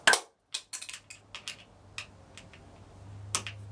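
Hand screwdriver loosening a screw on an aluminum storm door's spacer clip: one sharp click, then about a dozen small, irregular metal clicks and ticks.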